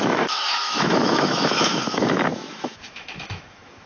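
Electric jigsaw sawing through a pine board in two spells, a short one at the start and a longer one from about a second in, dying away about three seconds in. A few faint knocks follow.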